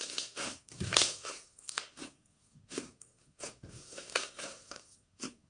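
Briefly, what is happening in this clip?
Foam-bead slime (floam) being squeezed and stretched by hand: irregular crunchy crackling and tearing as the beads grind together and the slime pulls apart.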